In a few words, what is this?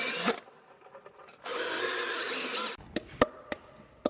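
impact wrench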